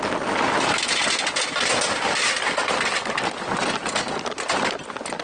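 Charcoal briquettes poured from a bag into a steel chimney starter: a continuous clatter of lumps knocking on the metal and on each other, thinning out near the end.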